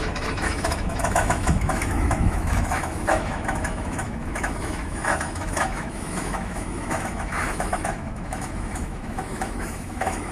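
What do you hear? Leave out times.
Irregular mechanical clicks and metallic knocks from the gear used to raise a home-made antenna mast, with several sharper knocks standing out.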